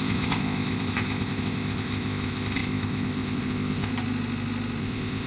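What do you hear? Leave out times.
Ford backhoe's diesel engine running at a steady pitch while its bucket digs out a stump.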